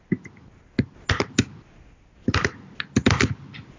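Computer keyboard and mouse clicks: a string of about ten short, sharp clicks at uneven intervals, some in quick pairs and threes.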